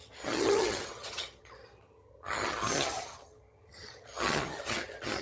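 Children blowing out birthday-cake candles: three long, breathy blows about a second each, with short pauses between.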